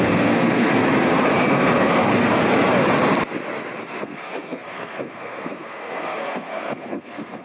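Loud, steady street traffic noise that cuts off abruptly about three seconds in, giving way to much quieter street ambience with scattered faint clicks and knocks.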